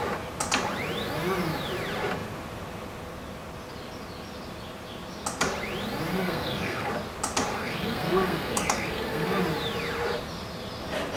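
CNC 3018 router's Z-axis stepper motor jogging the spindle carriage up and down in short moves, each a whine that rises and then falls in pitch as the motor speeds up and slows down. Two runs of moves with a quieter gap of about three seconds between them, and sharp clicks at the start of several moves.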